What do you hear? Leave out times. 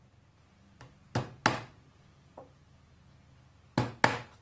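A hammer driving nails into a wooden workbench. There are a few sharp blows in small groups.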